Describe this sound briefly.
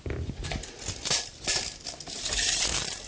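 Handling noises from the blind's top sealing strip being measured and marked: a few light clicks and knocks.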